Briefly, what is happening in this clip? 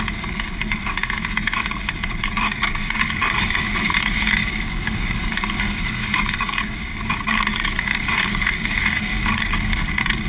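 Steady rush of airflow over a hang glider in flight, buffeting the microphone of a camera mounted on the wing.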